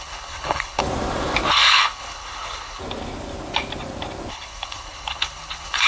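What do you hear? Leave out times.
Scattered plastic clicks and taps from a Sharp AR-M700 copier fuser unit's plastic housing and wiring being handled and taken apart.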